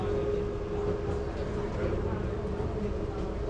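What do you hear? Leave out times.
Singapore MRT train running at speed, heard from inside the car: a steady low rumble from the wheels and track, with a sustained motor whine.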